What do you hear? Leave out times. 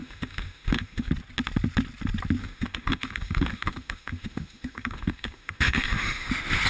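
Mountain bike running fast down a rough dirt trail: rapid rattles and knocks from the bike over bumps, tyre rumble, and wind on the microphone.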